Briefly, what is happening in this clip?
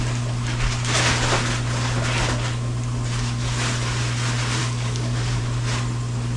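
Bacon sizzling and crackling in a frying pan, with irregular louder pops, over a steady low hum from a running dishwasher.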